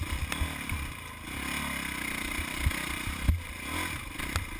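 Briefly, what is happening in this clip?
Dirt bike engine running under varying throttle on a rocky single-track trail, with rocks clattering and scraping under the tyres.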